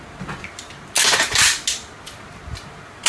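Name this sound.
airsoft rifle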